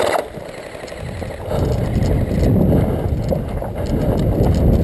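Airsoft M16-style replica rifle firing a short full-auto burst of rapid, evenly spaced shots that stops about half a second in. Then, from about two seconds in, footsteps on dirt and gravel with a low rumble of wind and movement on the head-mounted camera as the player moves on.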